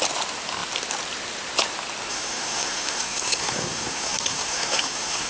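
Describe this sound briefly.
Footsteps on a rocky trail of loose stones.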